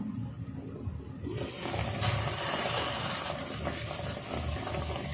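Sinigang broth boiling hard in a stainless steel pot: a steady bubbling hiss comes in suddenly about one and a half seconds in, as the glass lid comes off.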